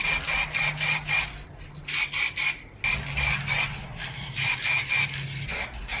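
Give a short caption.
Aerosol spray-paint can hissing in many short bursts, each squirt starting and stopping sharply with brief pauses between, as base-coat primer goes onto metal parts.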